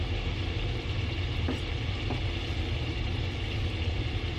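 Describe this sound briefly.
Sliced sausage sizzling steadily in a cast-iron skillet as it browns and renders its fat, over a steady low hum. A few sharp knife taps on a wooden cutting board come as garlic is minced.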